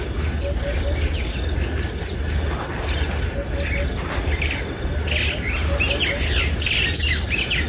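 Many birds chirping and calling, the quick high chirps growing busier and louder about halfway through, with a lower three-note call repeating every second or two, over a steady low rumble.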